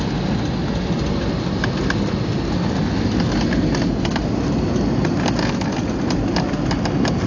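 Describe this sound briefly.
Cabin noise inside an Airbus A320neo on final approach: a loud, steady rumble of airflow and engines.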